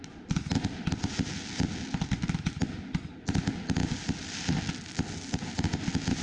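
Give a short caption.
Consumer aerial fireworks cake firing a rapid, loud barrage of launches and bursts.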